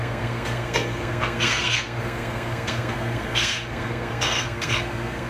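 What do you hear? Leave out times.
Busy commercial kitchen.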